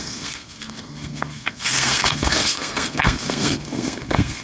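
Paper pages of a hardcover picture book being turned and handled: a run of crisp rustles and light taps, the loudest about three seconds in.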